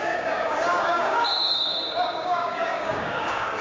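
Voices shouting in a reverberant sports hall during a freestyle wrestling bout, with a short steady high whistle about one and a half seconds in and a few sharp thuds of bodies on the wrestling mat near the end.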